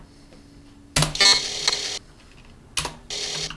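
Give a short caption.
Computer keyboard keystrokes: several separate key clicks at uneven intervals, entering commands, over stretches of steady hiss that break off.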